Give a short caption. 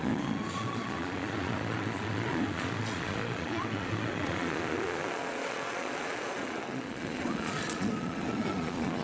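Outdoor theme-park ambience: a steady low rumble, with the chatter of passing visitors on top.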